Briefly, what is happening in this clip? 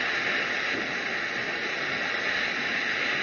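Small gas soldering torch's flame hissing steadily while 1/16 silver solder is melted onto an orthodontic expander, with the hiss swelling and easing slightly as the flame moves.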